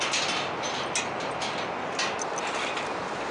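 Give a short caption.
Bungee ankle harness being strapped on: several short sharp rustles and clicks of the straps and fastenings being handled, over a steady rushing background noise.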